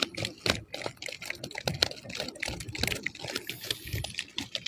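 Freshly caught tamban sardines shifting and slapping against each other in a foil-lined insulated bag, a rapid, irregular patter of small wet clicks and taps.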